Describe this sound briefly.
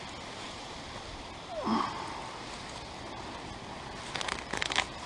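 Grass being pulled by hand from wet soil, in crackly bursts of tearing roots and rustling blades.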